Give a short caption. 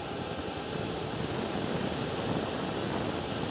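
Turbofan engines of an IndiGo Airbus A320-family jet running at taxi power as it rolls past.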